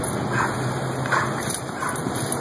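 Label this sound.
dog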